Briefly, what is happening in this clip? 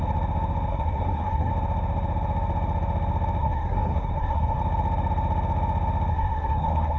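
Motorcycle engine running under way, heard through the motorcycle dashcam's own microphone.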